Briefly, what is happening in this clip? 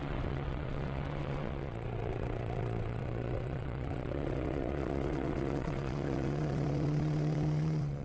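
Motor scooter engine running at road speed, heard from on board over a steady rush of wind.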